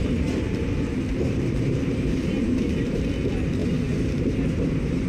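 Narrow-gauge park train running, heard from an open wooden passenger carriage: a steady low rumble and rattle of the wheels and carriage under way.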